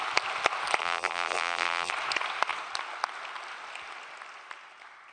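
Applause: many hands clapping together, which thins out and fades away over the last two seconds.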